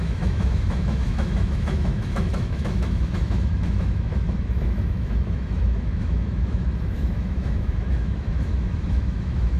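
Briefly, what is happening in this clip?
Freight train's hopper cars rolling past at speed: a steady, loud low rumble of steel wheels on rail with rapid clicking from the wheels over the track.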